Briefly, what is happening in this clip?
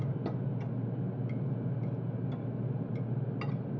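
A metal fork clinks and scrapes against a ceramic plate in repeated light clicks as food is picked up and eaten, over a steady low machine hum.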